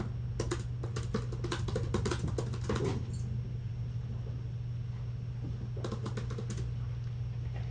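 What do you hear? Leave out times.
Typing on an Apple MacBook laptop keyboard: runs of quick key clicks.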